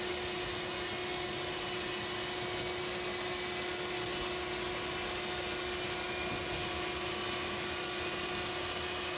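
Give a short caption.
Boeing 777-300ER's GE90-115B turbofan being started with air from a ground air start unit: a steady turbine whine.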